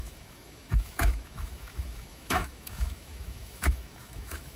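A shovel blade striking and chopping into a hard-packed earth bank, about half a dozen irregularly spaced strikes, the loudest near the end.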